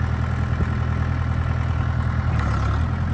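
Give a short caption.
Case 580K backhoe's four-cylinder diesel engine running, its note shifting up and down several times as the backhoe boom and bucket are worked. A few short sharp knocks sound over it.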